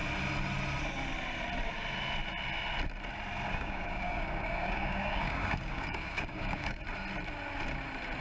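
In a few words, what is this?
RC truck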